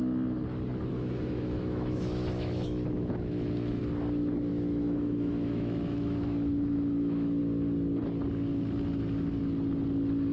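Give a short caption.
Small 125 cc single-cylinder mini motorcycle engine running steadily at cruising speed, with wind noise from riding.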